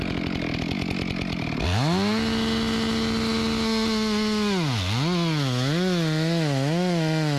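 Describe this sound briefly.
Stihl top-handle two-stroke chainsaw cutting a pine trunk.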